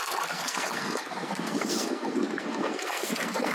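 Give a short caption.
Small waves lapping and slapping against the hull of a wooden drift boat.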